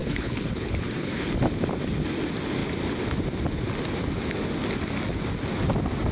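Wind buffeting the microphone over the steady rush of heavy storm surf breaking and washing up the beach, driven by an approaching hurricane. A stronger gust near the end.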